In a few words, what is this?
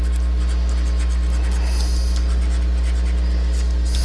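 scratch-off ticket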